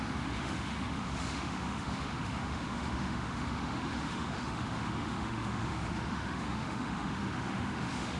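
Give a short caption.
Steady outdoor background noise, low and even, with faint hoofbeats of horses moving on grass and scattered faint high chirps.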